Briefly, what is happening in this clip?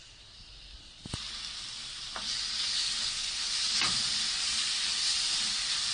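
Chopped tomatoes and onions sizzling in hot oil in a frying pan as the tempering base cooks, with a metal spoon stirring and scraping against the pan now and then.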